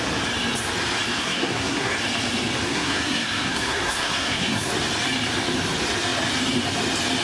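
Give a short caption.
Passenger train hauled by an ÖBB Taurus electric locomotive passing close at speed.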